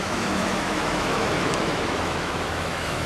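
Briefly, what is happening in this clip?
Busy road traffic: motorcycle, car and truck engines running as vehicles pass, the noise swelling and fading with each pass.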